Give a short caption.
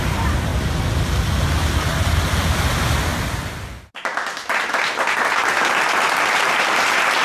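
Steady rushing and splashing of many fountain water jets, with a low rumble underneath.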